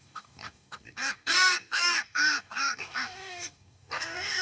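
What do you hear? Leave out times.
Chickens clucking and squawking.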